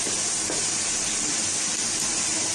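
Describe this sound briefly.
A steady hiss throughout.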